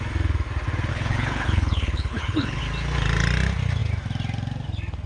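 A small engine running with a low, pulsing rumble, with birds chirping briefly in the middle.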